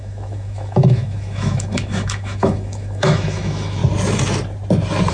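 Wooden spoon stirring a pot of fish soup, knocking against the metal pot a few times, with the sharpest knock about two and a half seconds in, over a steady low hum.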